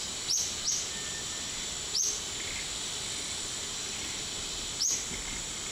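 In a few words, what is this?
bird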